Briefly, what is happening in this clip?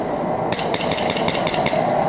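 Airsoft guns firing rapid sharp cracks.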